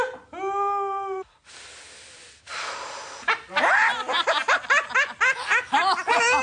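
High, squeaky puppet voices giggling and snickering in quick runs, starting about three and a half seconds in. Before that come a short held vocal note and about a second of hiss.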